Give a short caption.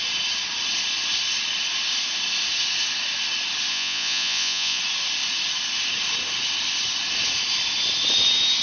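Airbus EC135 air ambulance helicopter running on the ground with its rotor turning: a steady twin-turbine and Fenestron whine over rotor rumble.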